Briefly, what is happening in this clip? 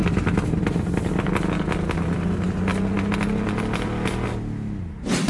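Ford Mustang V6 running rough while driving, heard from inside the cabin, with popping through the engine sound from a misfire and a leaking intake tube.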